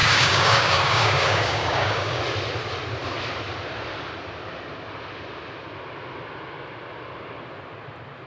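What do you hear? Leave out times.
Boeing 787-8 jet airliner taking off past the listener, its engines at takeoff power.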